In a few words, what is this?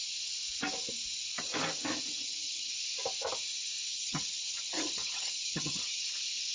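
hiss and knocks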